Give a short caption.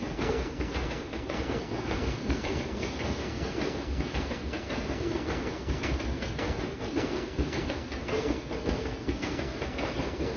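Loaded railroad tank cars of a long freight train rolling steadily past: a continuous low rumble with frequent clicks and knocks from the wheels running over the rails.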